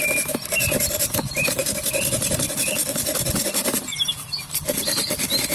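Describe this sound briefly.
Small hand saw cutting through a green bamboo pole with repeated back-and-forth strokes.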